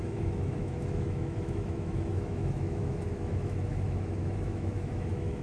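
Diesel engine of a harvest vehicle running steadily, a low, even drone.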